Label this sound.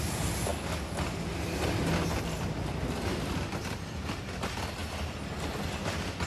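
creaking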